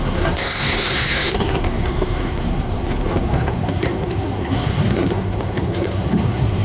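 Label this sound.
fishing reel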